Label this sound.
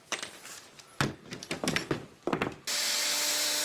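drill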